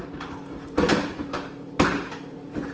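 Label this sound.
kitchen items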